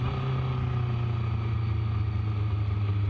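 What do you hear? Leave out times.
2006 Yamaha R6's inline-four engine heard from on board.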